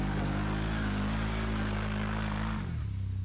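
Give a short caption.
ATV engine under heavy throttle climbing a steep slope covered in loose leaves.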